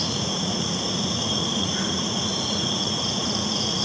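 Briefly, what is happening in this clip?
Night insect chorus: a steady, high-pitched shrilling of crickets.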